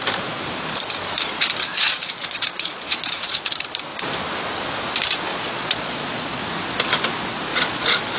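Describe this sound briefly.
Steady rushing of a mountain stream.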